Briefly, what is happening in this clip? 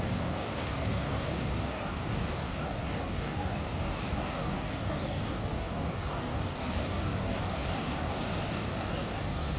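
Steady low rumble and water wash from a large motor yacht moving slowly past, mixed with wind on the microphone; the sound stays even throughout.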